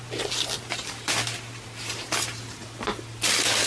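Light handling sounds of a sneaker and its cardboard box, a few soft taps and rustles, then tissue paper rustling and crinkling as a hand digs through it, starting about three and a half seconds in.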